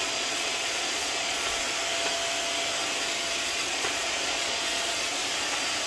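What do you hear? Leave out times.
WAP Wapore Up vacuum and steam mop running steadily as it is pushed over a tile floor, its motor giving a steady whine.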